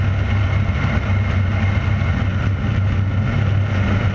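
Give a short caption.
Firefighting airplane's engine droning steadily in flight, with air rushing past a microphone mounted under the wing.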